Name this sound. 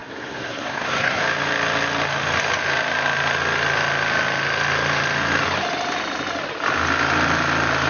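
jigsaw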